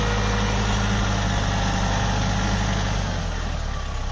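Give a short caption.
RK compact tractor's diesel engine idling steadily.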